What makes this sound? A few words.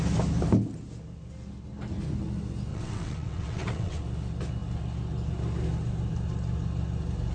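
cat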